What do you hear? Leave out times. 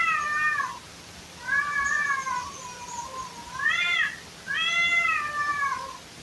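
Domestic cat caterwauling.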